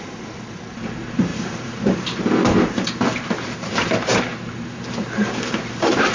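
Scattered soft knocks and bumps in a small bedroom: a door being opened and someone walking in. The two sharpest knocks come a little before the middle and just after it, with a few more near the end.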